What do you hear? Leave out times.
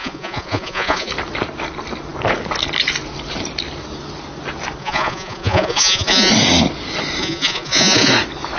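A person slurping up spicy bibim-myeon noodles in several loud slurps.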